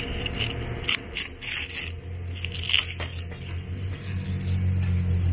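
Paper straw wrapper crinkling and tearing, with small clicks and scrapes as a straw is pushed into a plastic-lidded cup. Under it a low steady hum grows louder through the second half.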